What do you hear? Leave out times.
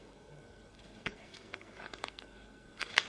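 Foil wine-yeast sachets crinkling and clicking as a toddler's hands pat, push and shuffle them on a wooden table, in a scatter of short, separate sounds.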